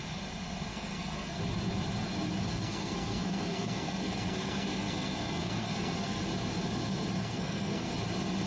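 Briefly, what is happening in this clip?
Steam locomotive whistle, heard from the footplate of a GWR Grange-class engine.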